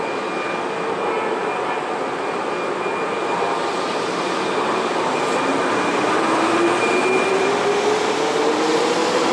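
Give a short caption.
Keihan 6000-series electric commuter train pulling away from a station platform.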